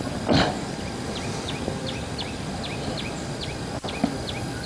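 A bird calling in a quick series of short, high, falling chirps, several a second, starting about a second in, over faint outdoor background noise. About half a second in there is one brief, loud thump, the loudest sound here.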